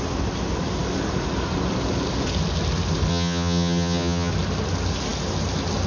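Rinse water gushing steadily over a soaked rug and pouring off its edge onto the wash floor.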